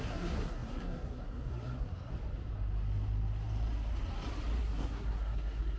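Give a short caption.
City street traffic.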